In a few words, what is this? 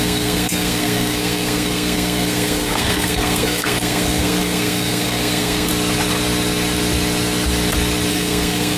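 test probes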